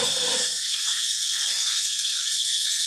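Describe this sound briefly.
Steady high-pitched drone of insects.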